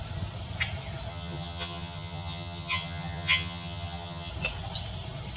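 Short, high animal chirps and squeaks, a few sweeping steeply down in pitch, over a steady high-pitched drone.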